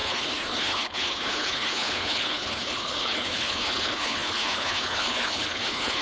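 Handheld vacuum cleaner running steadily, a constant hissing rush of air, as its nozzle is stroked over a cat's fur.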